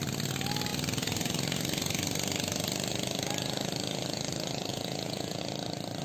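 Small diesel engines of several outrigger racing boats running flat out together, a loud, rapid clatter that eases slightly near the end as the boats pull away.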